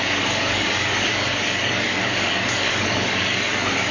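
Automatic packaging machine running in production: a loud, steady mechanical hum under an even hiss, with no pause or change.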